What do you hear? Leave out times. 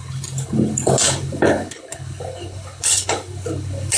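Side cutters and hand tools clicking and snipping irregularly on an amplifier circuit board, trimming component leads.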